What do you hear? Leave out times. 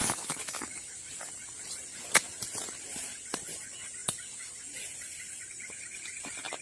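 Tropical forest insects keep up a steady high buzz, joined by a pulsing trill for stretches.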